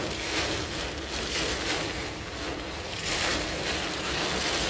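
A loud rushing noise of wind and rain on the microphone, swelling and fading every second or so.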